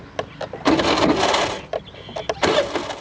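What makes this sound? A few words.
scooter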